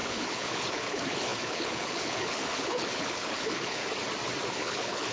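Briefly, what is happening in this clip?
Steady rush of running water.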